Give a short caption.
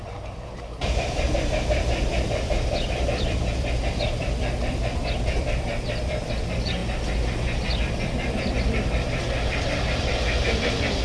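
G-scale garden-railway train running, heard from a camera riding aboard it: a steady motor and gear hum with a fast, rattling clatter of wheels on the track.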